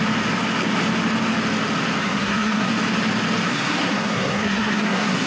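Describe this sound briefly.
Steady drone of the Max Mols catamaran ferry's engines and machinery, with several steady hum tones and no break.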